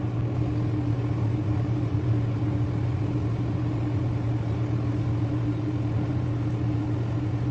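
Cauliflower pakoras in gram-flour batter deep-frying in hot oil, sizzling steadily over a constant low hum.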